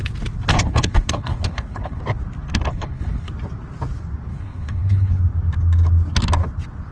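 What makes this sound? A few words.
pipe fittings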